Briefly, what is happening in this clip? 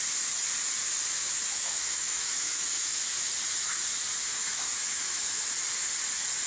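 Water jetting steadily from a pipe outlet onto a floor already under standing water, a constant hiss, as the kitchen floor is flooded for a leak test.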